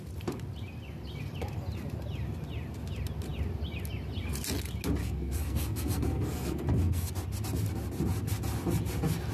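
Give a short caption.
Hands handling and peeling vinyl stickers and their paper backing and rubbing them flat onto a wooden boat wall: a run of crinkles, rubs and small taps over a low steady rumble.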